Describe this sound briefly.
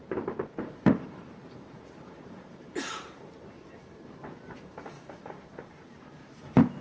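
Fireworks display.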